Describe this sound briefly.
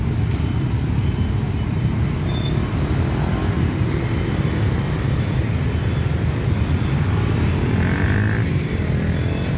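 Dense road traffic, mostly motorbikes and scooters, streaming past at close range: many small engines running together in a steady rumble.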